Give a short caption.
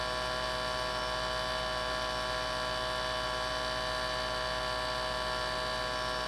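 A steady, unchanging motor-like hum with several fixed tones, holding one pitch and one level throughout.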